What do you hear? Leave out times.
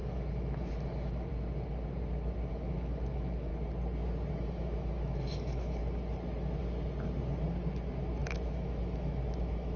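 Steady low rumble of background noise, with a few faint scattered clicks.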